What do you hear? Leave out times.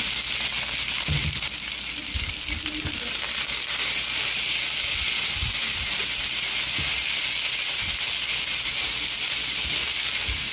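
Rice frying in a nonstick skillet with a steady sizzle, while a silicone spatula stirs it with soft scrapes and taps against the pan.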